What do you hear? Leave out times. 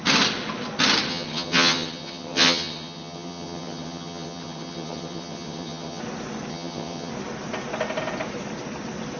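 Pneumatic impact wrench on a front wheel's lug nuts.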